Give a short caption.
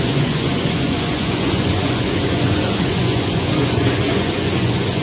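Steady running noise of an automated nurungji production line, with a low hum and a hiss, as a chain conveyor carries stainless pots over rows of gas burners.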